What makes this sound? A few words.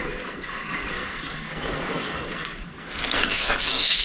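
fishing reel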